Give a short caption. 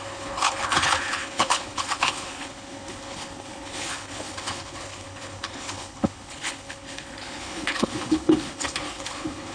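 Intermittent rustling and light knocks of hands handling the barbecue lid and cloth.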